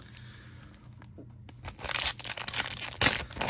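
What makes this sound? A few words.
card pack wrapper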